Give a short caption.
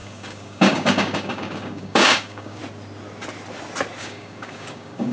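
Irregular metallic clanks and knocks of steel parts and tools being handled at a steel tractor loader bucket.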